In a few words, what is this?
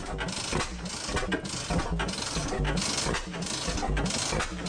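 stationary engine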